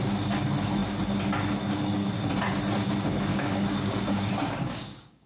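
Siemens iQ100 front-loading washing machine in its main wash, the drum turning with a steady motor hum and the laundry falling in the drum about once a second. The sound cuts off suddenly about five seconds in.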